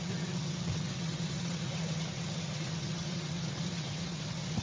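Steady hum of a kitchen appliance fan running, a low drone with an even airy hiss over it that stays unchanged throughout.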